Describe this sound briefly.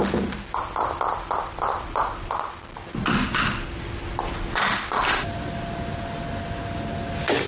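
Pool balls in a machine gun masse shot: a sharp cue-tip strike on the cue ball from a near-vertical stroke.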